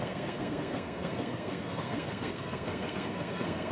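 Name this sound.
freight train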